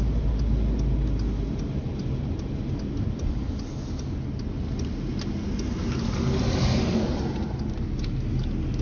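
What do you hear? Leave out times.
Steady low rumble of a moving car's engine and tyres on the road, heard from inside the cabin.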